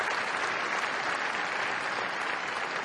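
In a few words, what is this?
applause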